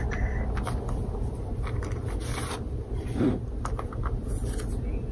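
A fabric dust bag rustling and scraping in the hands as a small key pouch is drawn out of it, in short scratchy handling noises over a steady low background rumble.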